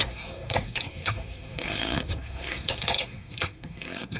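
Screw-type tractor tyre bead breaker press being tightened with a wrench: scattered sharp metal clicks, a cluster of them about three seconds in, and a short rasping scrape about two seconds in.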